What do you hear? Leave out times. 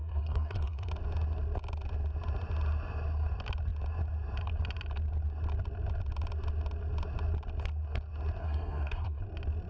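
Wind noise and rolling rumble on a handlebar-mounted action camera as a mountain bike rides down a dirt singletrack, with frequent small clicks and rattles from the bike over bumps in the trail.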